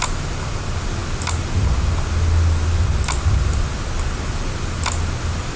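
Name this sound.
computer mouse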